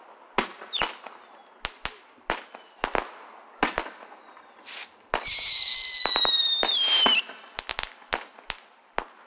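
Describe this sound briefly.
Fireworks display.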